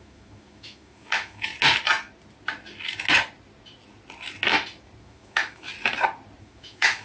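Kitchen knife chopping steamed dill-and-gram-flour logs into small pieces, the blade knocking on a hard chopping board in about ten sharp, irregular clicks.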